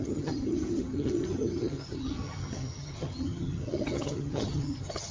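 Pigeons cooing: a run of low, wavering coos that break into separate short coos in the second half, with faint chirps of small birds above.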